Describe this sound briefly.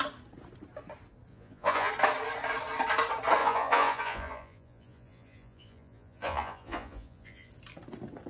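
Empty aluminum soda can being knocked and pushed around by a puppy, a quick run of light metallic clattering knocks.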